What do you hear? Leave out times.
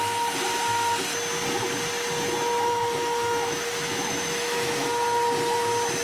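Small CNC milling machine running a cut in plastic, faint.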